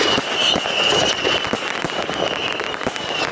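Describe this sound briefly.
Fireworks display: a dense, continuous run of bangs and crackling, with a high whistle coming and going throughout.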